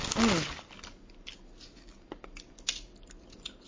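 Close-up chewing of thin, crispy crackers, Ritz Crisp & Thins, with scattered sharp crunches and crackles. A short hum from the eater, falling in pitch, comes about half a second in.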